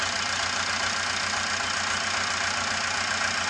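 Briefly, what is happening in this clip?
Farm tractor engine idling steadily.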